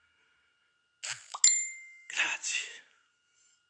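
A short rush of noise, then a bright, high bell-like ding that rings for about half a second, followed by a breathy rush of noise close to the microphone.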